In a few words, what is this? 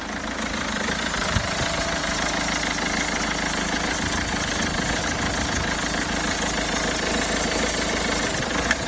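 diesel engine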